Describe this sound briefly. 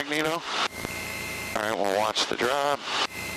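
Men's voices through the aircraft's headset intercom, with a steady drone from the Cessna 162 Skycatcher's running engine and a faint constant whine underneath.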